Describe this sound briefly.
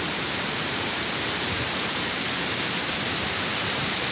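Waterfall cascading down steep rock faces: a loud, steady rush of falling water that never lets up.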